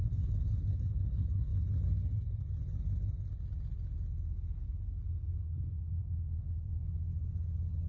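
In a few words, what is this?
car engine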